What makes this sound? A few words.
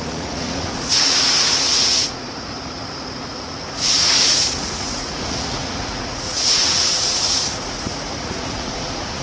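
microlight aircraft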